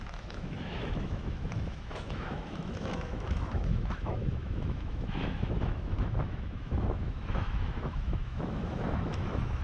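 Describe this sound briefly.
Wind buffeting an action camera's microphone on a moving bicycle, over a steady low road and tyre rumble with frequent knocks from bumps in the pavement.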